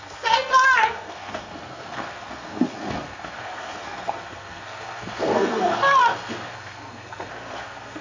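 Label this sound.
splashing water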